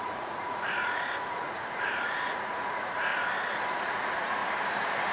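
A bird calls three times, each call short and about a second apart. Under the calls, the sound of an approaching train grows louder near the end.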